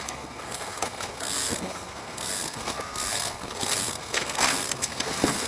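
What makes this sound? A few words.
reel clicker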